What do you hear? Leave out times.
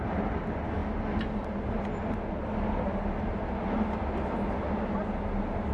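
Steady rumble of a passenger train running at speed, heard from inside the carriage, with a few faint clicks.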